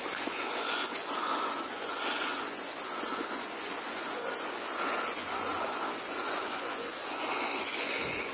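Forest insects droning with a steady, unbroken high-pitched hum.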